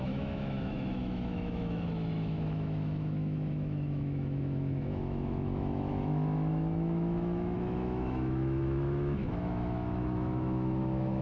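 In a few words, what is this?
motorcycle engine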